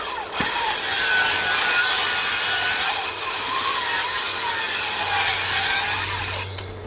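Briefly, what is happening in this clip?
Makita handheld circular saw cutting along the top of a thick wooden slab, its whine wavering as the blade is pushed through the wood.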